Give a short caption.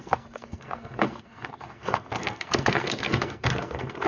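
Cardboard box being opened and hard plastic toy parts being pulled out and tipped onto a table: irregular knocks, clatters and scrapes of plastic against cardboard and against each other.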